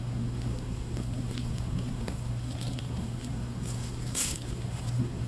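Thick melted white chocolate pouring from a glass bowl onto choux puffs, with soft wet pattering and squishing over a steady low hum. A single sharp click about four seconds in.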